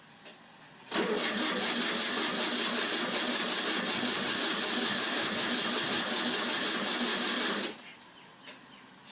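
The air-cooled flat-four of a 1964 VW Beetle being cranked over by its starter, without firing. It runs evenly for about seven seconds, starting about a second in and cutting off suddenly. The engine has sat unused for more than ten years.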